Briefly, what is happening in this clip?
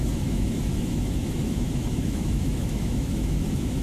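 Steady, even rumble of a jet airliner's engines and rushing air, heard inside the passenger cabin as the plane descends to land.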